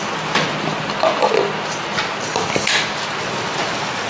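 A few light knocks and clinks of a stainless-steel mixer-grinder jar and its lid being handled and set down, in two small clusters, with a low steady hum underneath.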